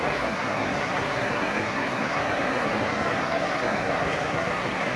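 Steady, unbroken rushing of Whitewater Falls, a tall cascade of water tumbling down a rock face.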